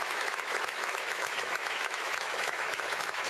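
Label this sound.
applause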